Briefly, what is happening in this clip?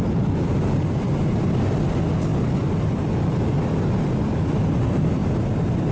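Steady cabin noise of a Boeing 777-300ER in flight.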